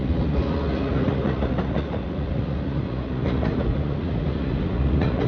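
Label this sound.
freight train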